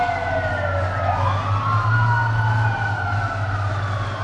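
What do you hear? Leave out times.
Fire apparatus sirens wailing.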